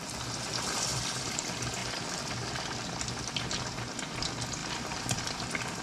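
Battered catfish nuggets deep-frying in hot peanut oil: a steady sizzle full of small crackling pops, swelling slightly about half a second in.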